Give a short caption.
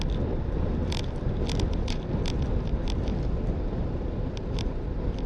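Loud wind rush over the microphone of a camera on a road bike descending at about 50 km/h, with many sharp clicks and rattles.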